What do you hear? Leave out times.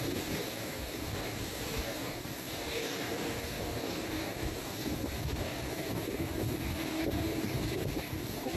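Multirotor drone's electric motors and propellers buzzing steadily in a wavering hum as it holds against strong gusting wind, with wind buffeting the microphone.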